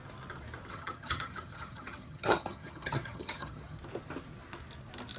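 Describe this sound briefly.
Scattered light metallic clicks and taps of a hand tool working on the battery terminals, loosening the negative battery cable clamps.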